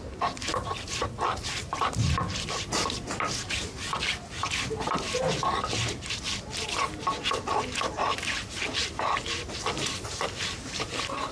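Metal utensil clinking and scraping against a cooking pot: irregular knocks, two or three a second, each with a short ringing note, starting about half a second in.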